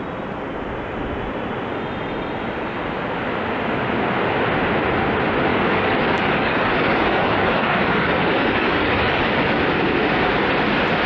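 Boeing 777 freighter's GE90 jet engines running as the airliner rolls out along the runway just after touchdown: a steady rushing roar that grows louder from about three seconds in and then holds.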